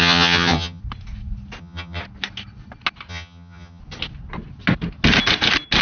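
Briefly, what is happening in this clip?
Cordless impact wrench hammering on the nuts of a front steering knuckle to loosen them.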